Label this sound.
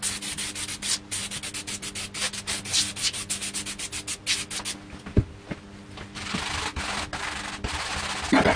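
scrubbing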